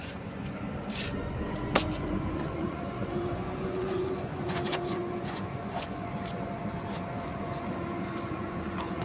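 Diesel locomotive hauling a cement tank-wagon train, rolling slowly past: a steady low engine rumble, with faint squealing tones that slide slowly in pitch and scattered sharp clicks, the sharpest about one and a half seconds in.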